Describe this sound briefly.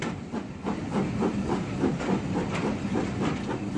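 Two-cylinder BR Standard Class 4MT tank steam locomotive working a train.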